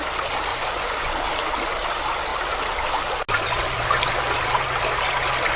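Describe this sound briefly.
Shallow creek running over a pebble bed, a steady trickling rush of water.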